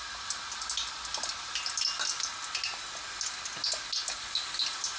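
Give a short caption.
Samosas deep-frying in hot oil in a wok.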